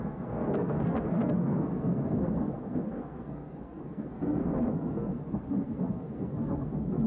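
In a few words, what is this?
thunder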